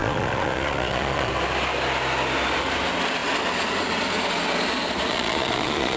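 A formation of Aero L-39C Albatros jet trainers flying overhead, their turbofan engines making a steady rushing roar.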